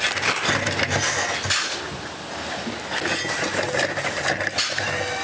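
Shovels scooping sawdust and tipping it into plastic wheelbarrows: irregular scraping and rustling with scattered short scrapes and thuds.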